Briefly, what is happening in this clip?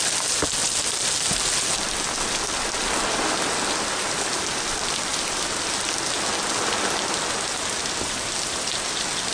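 Steady rain falling on rocks and water: a dense, even hiss.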